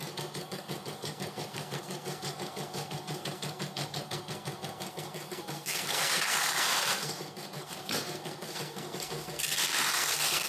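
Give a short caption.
CNY E900 computerized embroidery machine stitching a design, its needle running in a steady, rapid rhythm. Several short, louder bursts break in along the way.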